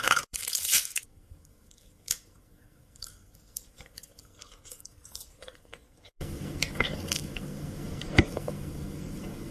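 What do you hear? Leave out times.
Close-miked ASMR eating: crunching bites and chewing of food, with sharp crisp clicks.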